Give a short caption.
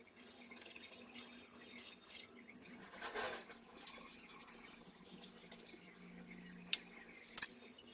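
Paintbrush bristles stroking paint onto a wooden board, soft scratchy brushing in repeated runs of strokes.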